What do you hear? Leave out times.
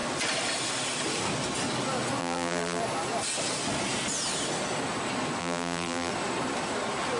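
Bottled-water line's film wrapping packer and bottle conveyors running: a steady, loud mechanical clatter and rumble.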